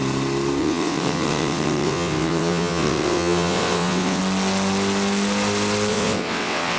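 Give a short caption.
Mitsubishi Lancer Evolution VI's turbocharged 2.0-litre four-cylinder running at full throttle on a chassis dyno.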